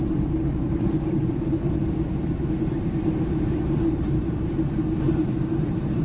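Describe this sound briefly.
Steady cabin noise of a Boeing 757-200 airliner in descent, heard over the wing: a constant low rumble of engines and rushing air with a steady hum.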